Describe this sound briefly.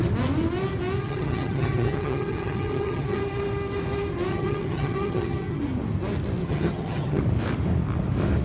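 Several dirt bike and ATV engines running together in the street.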